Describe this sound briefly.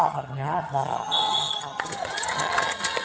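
Volleyball spectators shouting and cheering together after a point.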